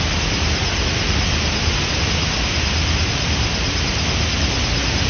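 Wind blowing outdoors over a pond and buffeting the microphone: a steady rushing hiss with a low rumble underneath.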